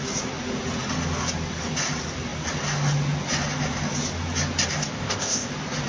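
Chisel-tip calligraphy marker drawing broad strokes across paper: faint, soft scratching that comes and goes with each letter stroke, over a low steady hum.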